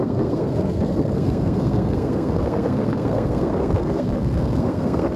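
Steady, loud wind buffeting on a helmet-mounted microphone while riding a Junak M12 Vintage 125 motorcycle at road speed, with the motorcycle running underneath the wind.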